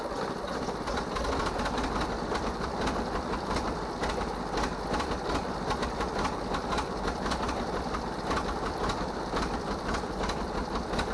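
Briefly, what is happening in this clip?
The two-cylinder gasoline pony motor of a 1936 Caterpillar RD6 runs steadily, turning over the tractor's three-cylinder diesel.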